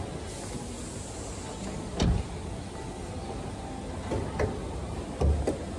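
A few dull thumps and knocks over a steady background hum. The two heaviest come about two seconds and five and a half seconds in, with lighter taps in between.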